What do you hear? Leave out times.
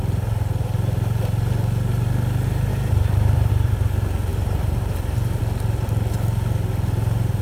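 Motorcycle running on a downhill ride.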